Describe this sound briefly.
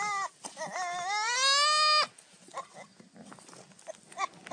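Young goat bleating: a quick run of short bleats.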